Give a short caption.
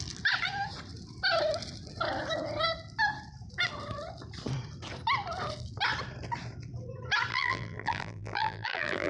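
Chihuahua giving a rapid string of short yips and barks while playing with a basketball.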